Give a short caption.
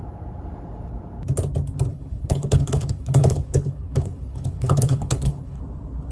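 Typing on a computer keyboard.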